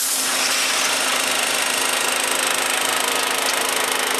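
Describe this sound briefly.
Volvo FM truck running with its hydraulics lifting the dump body off the chassis.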